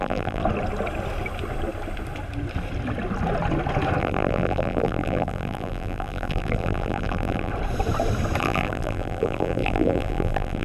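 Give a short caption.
Underwater sound heard through a dive camera's housing: a steady, muffled rush of water noise.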